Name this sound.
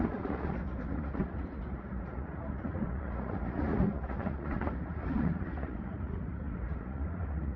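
train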